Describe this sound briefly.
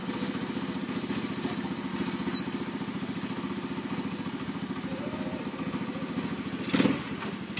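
Homemade minibike's small engine idling, blipped in several short revs.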